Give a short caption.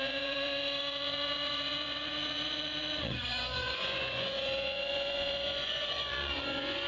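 Nitro-engine RC helicopter in flight: the glow engine and rotors give a steady high-pitched whine whose pitch rises and falls through 3D aerobatic manoeuvres.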